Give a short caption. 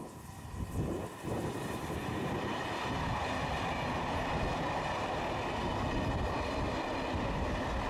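Electric-locomotive-hauled passenger train passing close by.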